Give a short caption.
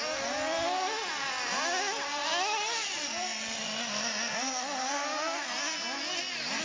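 Radio-controlled cars racing on a dirt track, several motors at once revving up and down, their pitch rising and falling as the cars accelerate and slow.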